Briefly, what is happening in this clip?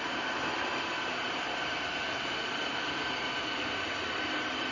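Tineco Floor One S5 cordless wet-dry floor washer running in wash mode as it is pushed over tile: a steady suction-motor whine with several high steady tones over a rush of air.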